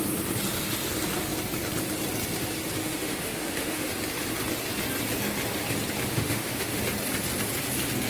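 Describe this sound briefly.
A Märklin H0 model BR 23 steam locomotive, an early model from 1962, running along the track with open freight wagons: a steady hum from its motor with the rolling and clicking of small wheels on the rails.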